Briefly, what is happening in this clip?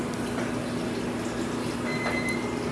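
A long slicing knife cutting tuna on a cutting board: a few light knocks as the blade meets the board, over a steady low hum.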